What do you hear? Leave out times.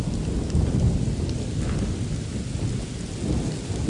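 A long roll of thunder.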